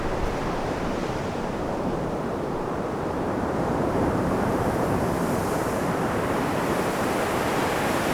Soundscapes > Nature
WATRSurf-Gulf of Mexico Strong Surf, Breaking Waves, Shoreline 630AM QCF Gulf Shores Alabama Zoom H3VR
Early Morning waves, strong surf, Gulf of Mexico, Gulf Shores, Alabama. Surf at a distance of 25 yards away.